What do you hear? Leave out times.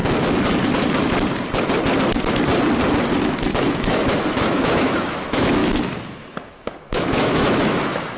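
A Funke Corolla Blue 100-shot 1.2-inch firework cake firing rapid shots whose launches and bursts run together into near-continuous bangs.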